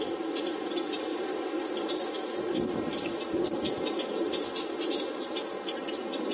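Small wild birds chirping repeatedly, short high notes several times a second, some sweeping down in pitch, over a steady low background hum.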